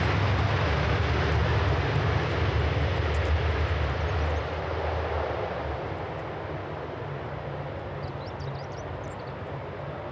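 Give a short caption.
Saab 340B turboprop landing, its two General Electric CT7 engines and propellers droning and falling in pitch as it passes and touches down.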